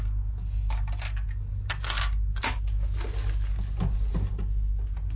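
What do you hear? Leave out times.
Hands rummaging and handling small hard objects: rustling and a run of small clicks and knocks.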